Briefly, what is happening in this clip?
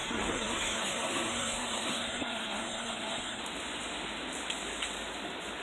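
Road traffic on a wet road: a steady hiss of car tyres on wet asphalt.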